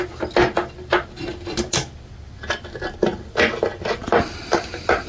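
Screwdriver tightening the connector screws that join two aluminium tracksaw guide rails: a string of irregular sharp metal clicks and ticks as the tool turns and knocks against the rail.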